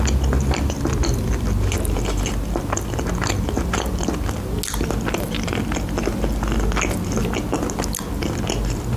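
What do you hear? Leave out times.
Close-miked eating: chewing of hearts in tomato sauce with mashed potato, heard as many short wet mouth clicks and smacks at irregular intervals.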